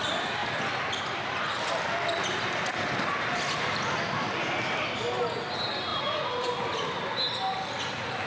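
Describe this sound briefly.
Basketballs bouncing on portable hardwood courts over a steady babble of many voices in a large, echoing hall, with short high squeaks now and then.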